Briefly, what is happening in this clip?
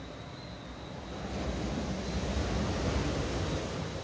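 Waves washing onto a beach at night.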